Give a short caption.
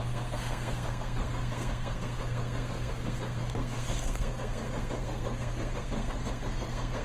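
A steady low hum of room noise, with a few faint knocks and rustles now and then.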